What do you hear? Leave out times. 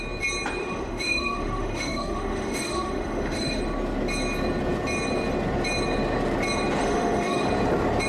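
EMD GP10 diesel locomotive drawing slowly past, its engine growing louder as it nears.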